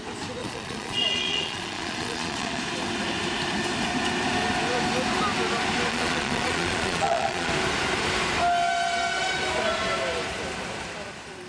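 A train passing: its rumble grows louder, holds for several seconds and eases off near the end. Short horn toots sound about a second in and again near the middle.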